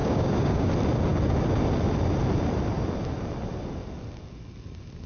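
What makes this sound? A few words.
torch flame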